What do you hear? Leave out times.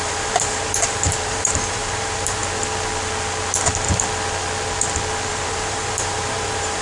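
Scattered, irregular clicks of a computer mouse and keyboard while modelling in 3ds Max, over a steady background hum.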